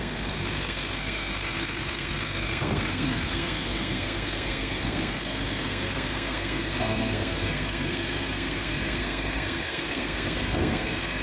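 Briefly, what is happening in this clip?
CO2 laser cutting machine running a cut in clear acrylic sheet.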